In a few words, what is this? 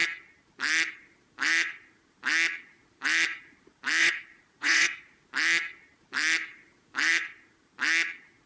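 squeaky toy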